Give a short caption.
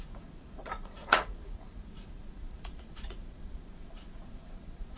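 A few scattered light taps and clicks of painting tools being handled.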